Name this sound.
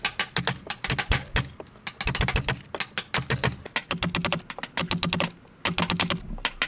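chisel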